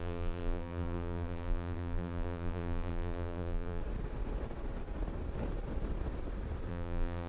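Riding noise on a Suzuki V-Strom 650 motorcycle: steady wind rushing over the microphone, with the V-twin engine running underneath at a constant cruise.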